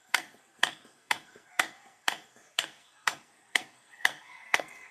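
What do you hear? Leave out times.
A bamboo stake being driven into the ground with a bamboo mallet.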